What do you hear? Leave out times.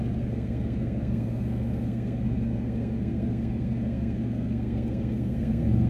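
Turbocharged Chevrolet Silverado's engine and dual-exit exhaust heard from inside the cab.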